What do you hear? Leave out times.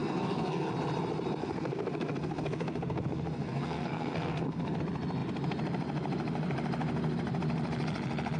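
Robinson R66 helicopter lifting off from grass into a hover and flying away, its turbine and main rotor running steadily.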